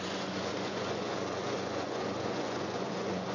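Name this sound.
riding lawn mower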